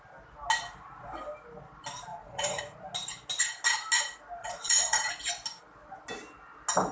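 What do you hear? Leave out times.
Metal spoon clinking and scraping against a ceramic plate as food is scraped off it into a bowl: a string of short, irregular clinks.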